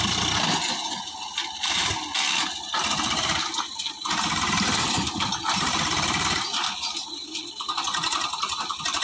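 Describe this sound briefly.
Swaraj 735 FE tractor's three-cylinder diesel engine running under load, revving up and easing off again several times as the tractor pushes into thick brush.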